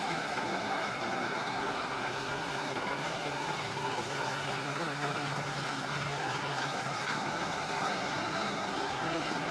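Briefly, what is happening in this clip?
Laverda 1740 AL combine harvester running steadily while threshing alfalfa for seed: the engine and threshing machinery run together as an even noise with several steady whining tones.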